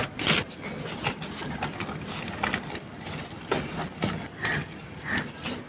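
A sheet of paper rustling and crinkling as it is folded and pressed flat on a wooden tabletop, with one sharp slap about half a second in and scattered small taps and crinkles after.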